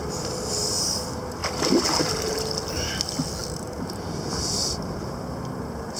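Water lapping and splashing against a small fishing boat, with wind on the microphone and a faint steady hum, and a few short knocks about one to two seconds in.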